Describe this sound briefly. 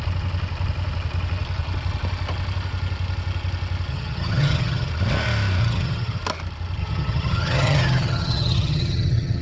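Yamaha TRX 850 parallel-twin engine idling steadily through its stock exhaust.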